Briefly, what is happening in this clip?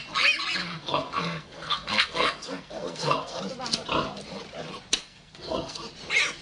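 Piglet squealing shrilly and repeatedly while restrained by its hind legs for castration.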